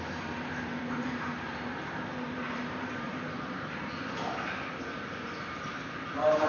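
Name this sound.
chanting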